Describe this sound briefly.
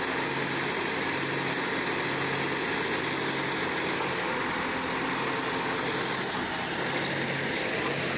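Case backhoe loader's diesel engine running steadily while the backhoe arm works, digging soil and swinging it into a trolley.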